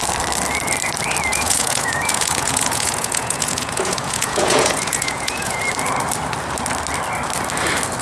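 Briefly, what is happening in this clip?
Small fire crackling, with many sharp pops and snaps as it throws sparks. Birds chirp now and then.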